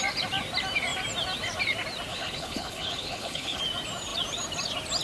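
A dense chorus of many birds chirping and twittering, short quick calls overlapping one another with no pause.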